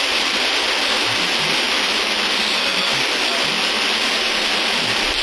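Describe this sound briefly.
Steady rushing hiss with no distinct events.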